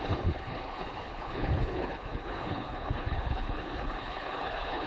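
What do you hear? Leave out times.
Wind buffeting the on-board camera's microphone over water rushing and splashing along the hull of an RS600FF foiling sailing dinghy, with irregular gusts and thumps.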